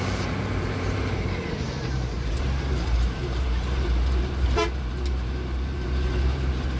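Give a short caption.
Engine of a truck or bus heard from inside its cab, running steadily under way.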